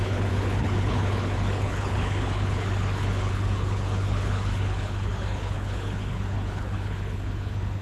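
A vehicle running steadily: a constant low hum under an even rushing noise, the higher part of which thins a little toward the end.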